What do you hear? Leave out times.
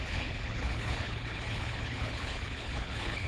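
DB Cargo Vectron locomotive hauling a freight train of coal wagons, a steady low rumble of the train running on the rails.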